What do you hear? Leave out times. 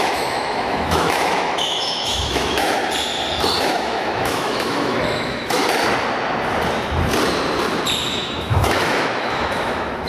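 Squash rally: the ball is struck by rackets and smacks off the court walls in a run of sharp, irregular impacts, with short squeaks of shoes on the wooden court floor in between.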